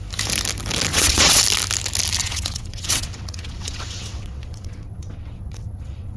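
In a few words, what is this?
handling noise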